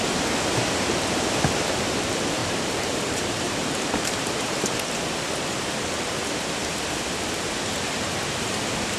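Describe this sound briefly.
Rushing water of a stream, loud and steady.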